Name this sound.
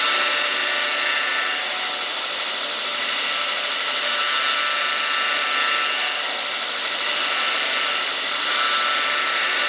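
belt grinder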